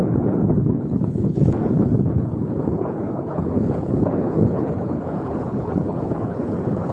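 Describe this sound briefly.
Loud wind buffeting the microphone over the steady wash of surf breaking on the beach.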